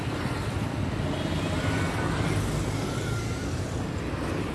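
Steady low rumble of road traffic and vehicle engines running close by.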